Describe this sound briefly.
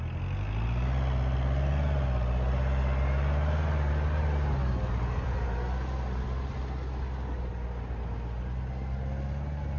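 Kubota tractor's diesel engine running under load as it pulls a rotary tiller through flooded paddy mud.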